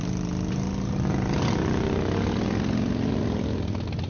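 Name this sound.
motorcycle engine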